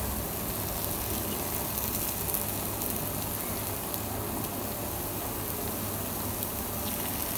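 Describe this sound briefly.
Jackfruit paniyaram frying in ghee in a paniyaram pan: a steady, soft sizzle, nearly done on both sides.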